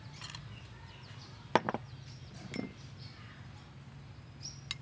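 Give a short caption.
A metal spoon clinking and scraping against a stainless steel mixing bowl as minced pork filling is stirred.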